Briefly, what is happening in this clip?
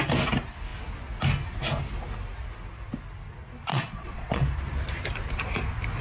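A quick run of sharp knocks and thumps.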